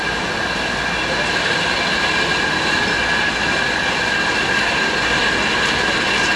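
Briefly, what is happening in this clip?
Engine of a small 1936 Windhoff Kö I diesel shunting locomotive running steadily, with a steady high whine over the engine noise.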